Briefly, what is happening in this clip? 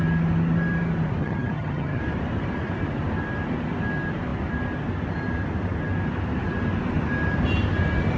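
Steady city traffic noise heard from high above the streets.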